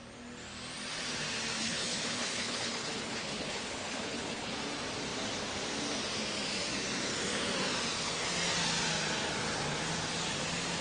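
Turbocharged diesel super stock pulling tractor running at full power through a pull. A high turbocharger whistle rises in about half a second in and holds over the engine noise. The engine drops off near the end as the run finishes.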